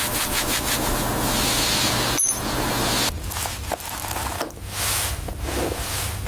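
Microfiber cloth rubbing over a gold chain, a steady rustle for the first couple of seconds. It is followed by scattered light taps and clicks as jewellery is handled and set into leather ring and necklace boxes on a wooden table.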